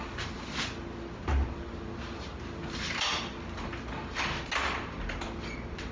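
Apartment door locks and latch being worked open by hand: a series of about five sharp metallic clicks and clunks. The two loudest come about three and five seconds in, and the door then swings open.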